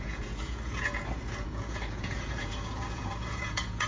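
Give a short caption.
Metal muffler pipe scraping and rattling.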